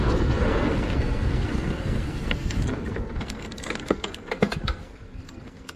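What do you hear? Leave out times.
Mountain bike riding fast down a rough dirt trail, with wind noise and tyre rumble on a chest-mounted camera.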